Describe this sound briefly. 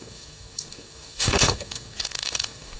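Small metal clicks and scrapes from a Torx driver working at the pivot of a partly disassembled Benchmade 940 folding knife while the stuck blade is worked loose. A handful of sharp clicks.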